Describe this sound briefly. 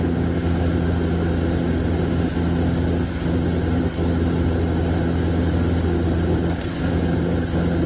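Steady drone of a Bombardier Q400's six-bladed propellers and Pratt & Whitney PW150A turboprop engines in flight, heard inside the passenger cabin: a strong deep hum with a few steady tones above it.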